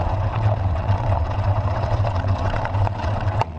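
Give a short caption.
Bicycle rolling over a rough dirt trail: a steady rumble of tyres and riding noise, with frequent clicks and rattles from bumps, picked up through a handlebar-mounted camera.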